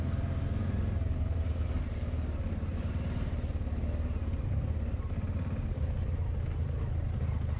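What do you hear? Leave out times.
Motorcycle engine running steadily at low speed while riding a gravel track.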